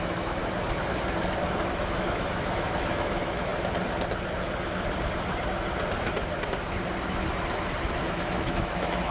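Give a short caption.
Miniature railway train running along 7¼ inch gauge track, heard from one of its riding wagons: a steady rumble of wheels on rail with a constant hum underneath.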